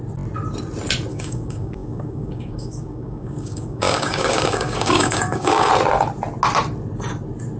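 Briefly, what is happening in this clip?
Food being tipped into a stainless steel mixing bowl: a few sharp clinks of dishes against the bowl.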